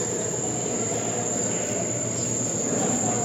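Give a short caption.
A chorus of crickets trilling in one steady high-pitched tone, over a low, even background rumble.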